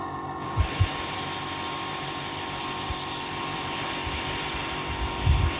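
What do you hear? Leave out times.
Airbrush spraying paint.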